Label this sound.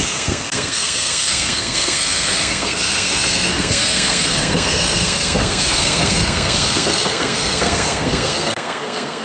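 steam locomotive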